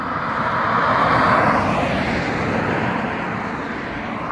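Road and wind rush of a vehicle on the move along a mountain highway, a steady noisy roar that swells about one and a half seconds in, eases, then builds again near the end.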